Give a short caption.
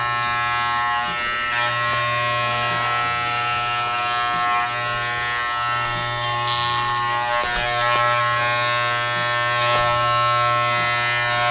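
Corded electric pet clippers running with a steady buzzing hum while clipping a dog's coat, the level rising and falling a little as they work.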